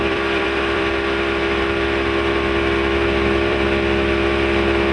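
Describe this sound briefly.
A siren wails.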